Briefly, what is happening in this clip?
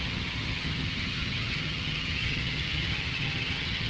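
Steady road-traffic noise: a continuous hiss of wind and road over a low engine rumble, with no distinct events.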